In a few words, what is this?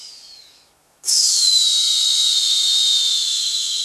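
hiss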